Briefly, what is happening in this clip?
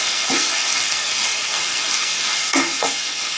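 Chopped spinach sizzling in a steel pot as it wilts on the stove, a steady hiss as it gives up its water.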